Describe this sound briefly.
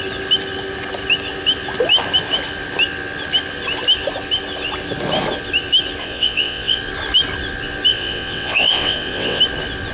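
Night chorus of frogs and insects.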